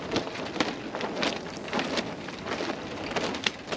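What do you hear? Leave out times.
Wind buffeting the microphone.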